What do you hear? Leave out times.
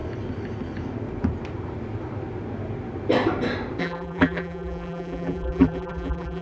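A steel blade being honed on a wet waterstone.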